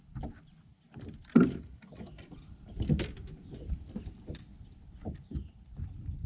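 Water lapping and slapping against a boat's hull, with irregular knocks and a louder sharp thump or splash about one and a half seconds in.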